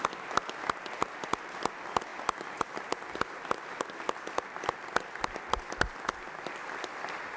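Applause from a group of people clapping, with a few close, sharp claps standing out at about three a second over the patter of many hands, thinning out near the end.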